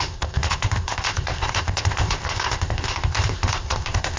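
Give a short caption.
Fast, continuous typing on the 3D-printed AHEK95 Void Keyboard, with 3D-printed Void switches and keycaps.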